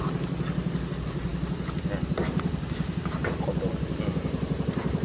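A small engine idling steadily with a rapid, even pulse. Over it come a few short clicks and scrapes of a plastic spatula on a nonstick wok, the sharpest near the end.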